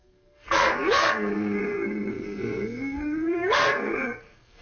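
Doberman vocalizing: two short barks, then a drawn-out grumbling call that rises steeply in pitch, followed by two more barks.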